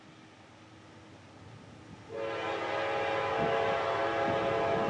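Norfolk Southern GE AC44C6M locomotive's air horn sounding one long blast, a chord of several notes, starting about two seconds in and stopping sharply near the end, over the low rumble of the approaching freight train.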